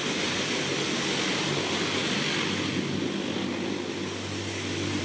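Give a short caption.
Antonov An-22's four turboprop engines with contra-rotating propellers running as the transport lands and rolls out.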